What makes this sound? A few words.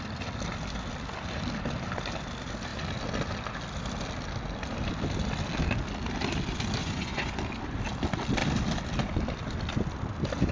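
caster wheels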